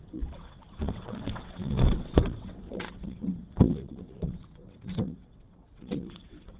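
Irregular knocks and thumps on a fishing boat's deck as anglers shift their feet and a long-handled landing net is grabbed, swung round and lowered, over a light steady hiss. The loudest knock comes about four seconds in.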